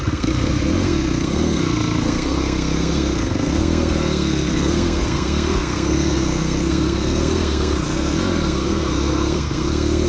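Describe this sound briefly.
Honda CRF dirt bike's four-stroke engine revving up and down over and over as it rides a rough trail, with clatter and thuds from stones and the chassis.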